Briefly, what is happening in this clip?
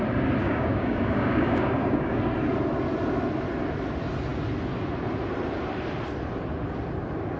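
Jet engines of a formation of Lockheed Martin F-35B Lightnings flying past overhead: a loud, rising jet noise with a high whine falling in pitch as they approach.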